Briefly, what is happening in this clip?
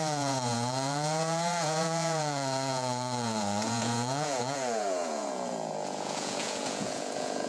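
Chainsaw with a 22-inch bar cutting into a mahogany trunk.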